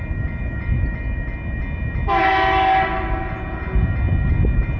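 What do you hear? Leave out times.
TasRail TR17 diesel locomotive's horn sounding as it approaches a level crossing.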